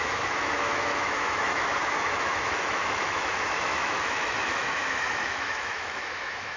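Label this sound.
train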